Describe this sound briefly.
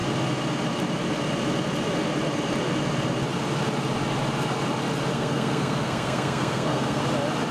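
Steady engine and traffic noise with indistinct voices of people nearby.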